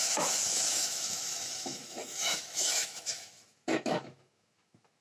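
Water poured onto jaggery in a hot pan, sizzling and hissing and dying away over a few seconds, while a spoon stirs and clinks against the pan. Two sharp knocks come about three and a half seconds in.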